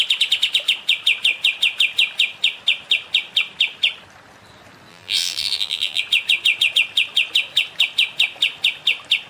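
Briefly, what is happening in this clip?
Harsh songbird tutor recording: long, rapid trills of repeated notes, each bout opening with a rising sweep.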